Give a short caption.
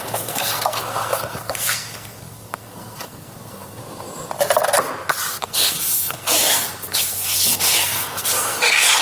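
Hybrid flooring planks being handled and slid against each other and the floor: repeated scraping and rubbing with scattered clicks and knocks as the tongue-and-groove edges are worked into the joint.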